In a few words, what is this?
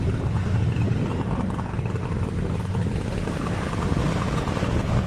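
outboard motor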